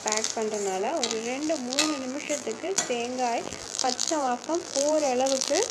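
A spatula stirring and scraping frying curry leaves, onion and dal around a stainless steel pan. The scraping draws a wavering, rising and falling squeal from the pan with each stroke, over a light sizzle.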